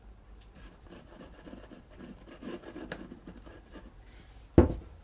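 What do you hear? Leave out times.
Glue being spread by finger along a small pine block.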